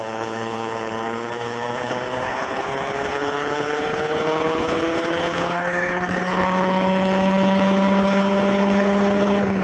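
Racing kart's TKM two-stroke engine, heard onboard, climbing steadily in pitch for about eight seconds as it accelerates under full throttle, then dropping sharply near the end as the driver lifts off. A second, steadier engine note, another kart close by, runs alongside through the middle.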